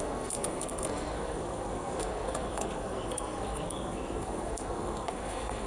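Small screwdriver turning a tiny screw into the plastic chassis of a model locomotive tender: scattered light clicks and ticks of metal on plastic, over a steady background hiss.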